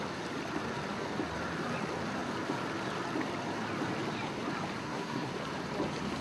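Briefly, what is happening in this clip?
Steady rush of flowing water, even and unbroken throughout.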